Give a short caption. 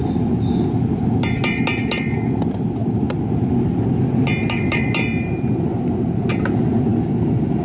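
Metal spoon clinking and scraping against a steel tumbler while scooping paste out of it.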